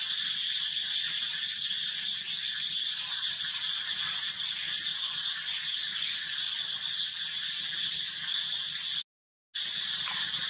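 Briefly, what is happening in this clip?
Steady high-pitched buzzing drone of an outdoor insect chorus.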